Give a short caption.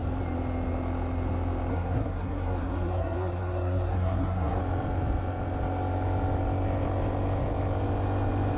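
A 2023 Honda Monkey's 125cc single-cylinder engine running at a steady cruise, heard from on the bike.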